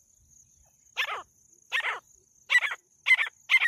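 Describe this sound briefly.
Female francolin (teetar) calling.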